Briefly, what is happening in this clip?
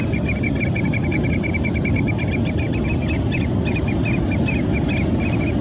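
Steady rushing of fast river water.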